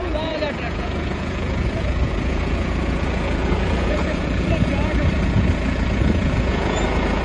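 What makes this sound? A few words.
tractor engine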